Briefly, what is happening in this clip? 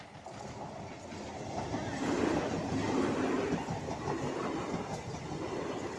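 Electric suburban multiple-unit passenger train passing close by, its wheels clattering rhythmically over the rail joints.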